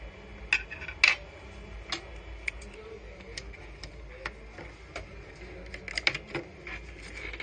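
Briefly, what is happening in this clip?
Scattered small clicks and taps of hands and tools handling a desktop motherboard on a workbench, over a steady low hum.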